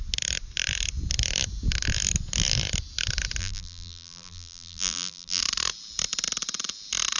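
Rifle scope turret (CVLIFE 3-9x40) being turned by hand, giving a series of loud, positive detent clicks: clicks about every half second at first, then quick clusters of rapid clicks in the second half. A low rumble sits under the first half.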